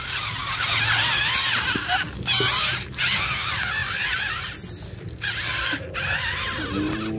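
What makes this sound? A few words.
RC car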